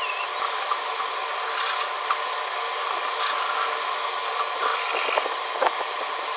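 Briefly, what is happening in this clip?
Metal parts of an old bench vise being worked by hand.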